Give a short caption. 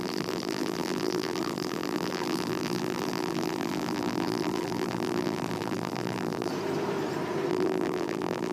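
Hino dump truck's diesel engine running at low speed as the truck rolls slowly past, a steady drone that swells slightly now and then.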